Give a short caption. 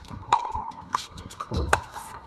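Pickleball rally.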